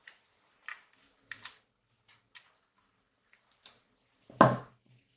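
Small scattered clicks and ticks of a hand screwdriver and metal screws as the screws are taken out of a 2.5-inch hard drive's mounting basket, with one louder knock about three-quarters of the way through.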